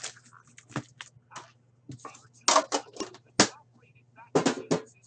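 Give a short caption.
Hockey card packs being torn open and their wrappers crinkled in repeated crackly bursts, with cards handled and shuffled. A steady low hum runs underneath.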